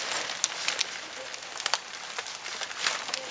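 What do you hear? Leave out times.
Nylon tent fabric rustling and crinkling as it is lifted and pulled into place, with irregular sharp crackles throughout.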